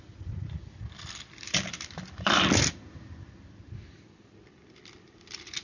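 Toy keys rattling: a short clatter about one and a half seconds in, then a louder one lasting under half a second, with a few faint clicks near the end.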